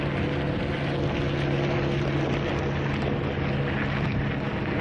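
Wind buffeting the microphone of a moving bicycle as its tyres roll over gravel, with a steady low hum underneath.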